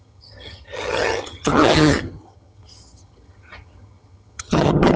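A man sneezing: a hissing breath in about half a second in, then a loud sneeze about one and a half seconds in, and another loud burst near the end.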